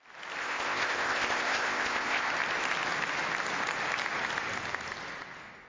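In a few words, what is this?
applause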